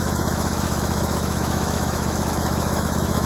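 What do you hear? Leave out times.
Old Craftsman riding lawn mower running steadily while cutting grass; its 2001 engine runs well after a carburetor repair.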